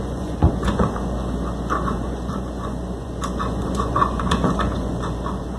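P-38 military can opener levering and cutting its way around a tin can's lid, stroke by stroke: a run of small, irregular metal clicks and crunches, roughly one every half second.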